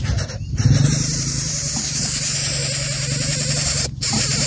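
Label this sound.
bird wings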